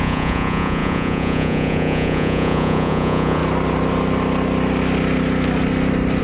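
An engine running steadily at a constant speed, a continuous low hum that neither rises nor falls.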